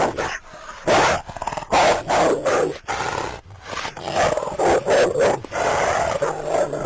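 An aggressive canine snarling and growling in loud, rapid, irregular bursts.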